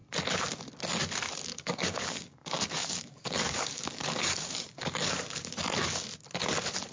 Footsteps Walking On Gravel Stones Very Slow Pace
Asphalt, Beach, Boots, Clothing, Concrete, Fabric, Fast, Footsteps, Gravel, Loose, Man, Outdoors, Path, Pavement, Road, Rock, Running, Sand, Shoes, slow-pace, slow-speed, Sneakers, Snow, Staggering, Stone, Stones, Trainers, Trousers, Walking, Woman